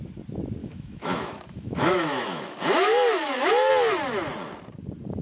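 Twin 550-size brushed electric motors of an RC boat, run out of the water, revving up and down in throttle bursts. The whine rises and falls in pitch several times, with a short burst a little over a second in and the longest, loudest run in the middle.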